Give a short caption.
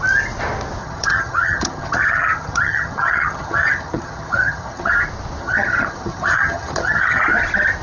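Young turkeys trilling as they feed on fresh grass.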